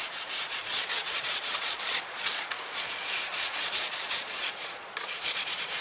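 Wire wool scrubbed back and forth in the groove on the back of a plastic vent flange, a quick run of scratchy strokes, several a second, with a short break about four and a half seconds in. It is keying the plastic so the adhesive sealant will bond.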